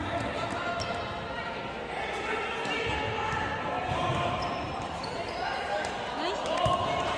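A basketball bouncing on an indoor court amid overlapping voices of players and spectators calling out, with a few short high sneaker squeaks, all echoing in a large gym.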